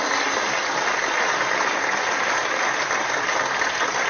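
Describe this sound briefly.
Dense, steady applause from a large audience, many hands clapping at once.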